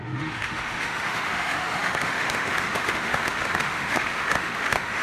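Arena crowd applauding, swelling up within the first second and then holding steady, with many sharp individual claps standing out.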